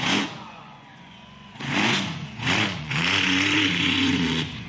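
Mega truck engine revving hard in quick blips, three short rises and falls of pitch, then held at high revs for about a second and a half before dropping off near the end.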